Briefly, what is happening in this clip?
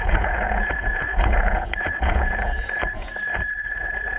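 Radio-controlled car driving across a concrete floor, heard from on board: a steady high motor whine that drops out briefly now and then and glides in pitch as it slows and speeds up, over a low rumble of the wheels rolling.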